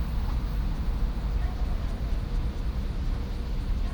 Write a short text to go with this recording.
Next to the farm, The train runs through, traffic sound, bird sound